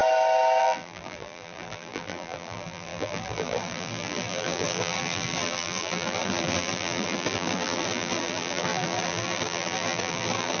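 Whistle of a 7¼-inch gauge Fairlie steam locomotive sounding a chord of several tones, broken twice briefly and stopping about a second in. After a quieter stretch of the train running, a loud steady rushing of steam and wheels inside a tunnel sets in about four seconds in.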